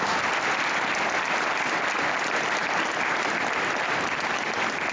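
Audience applauding, many hands clapping at once in a dense, steady wash of claps.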